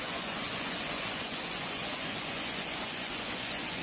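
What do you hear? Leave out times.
Waterfall, a steady rushing of water cascading over stone.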